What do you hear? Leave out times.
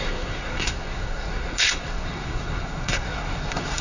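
Thin metal chain on a wooden tabletop, moved by a fingertip.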